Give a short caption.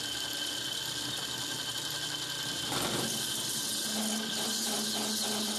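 Metal lathe running with its chuck spinning as a hand-fed cutting tool turns down a metal workpiece: a steady high whine.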